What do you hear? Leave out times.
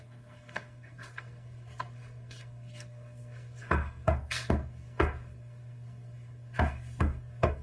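Knocking on a door.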